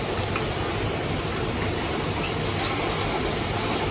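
Chicken kebab pieces deep-frying in a kadai of hot oil: a steady sizzle.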